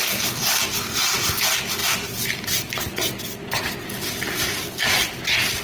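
Crackers being crushed and crumbled between the hands, a run of short dry rubbing strokes, then a spoon and hand stirring them into a soft patty mixture in a plastic bowl. The strokes thin out midway and come back stronger near the end.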